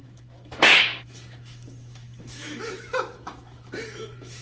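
Teenage boys laughing: a loud, sharp outburst about a second in, then softer chuckling.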